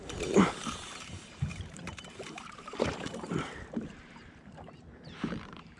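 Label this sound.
water lapping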